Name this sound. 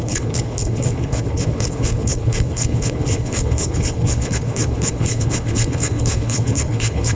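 ratchet wrench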